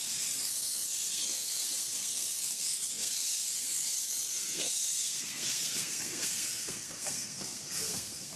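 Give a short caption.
Steam hissing from River Mite, a 15-inch gauge 2-8-2 steam locomotive, as it gets ready to depart.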